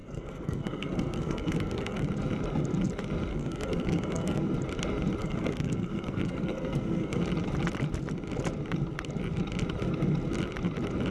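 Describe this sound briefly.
Bicycle with a wide knobby tyre rolling over snow on frozen lake ice: a steady low rumble of tyre on snow with constant crackle and rattle.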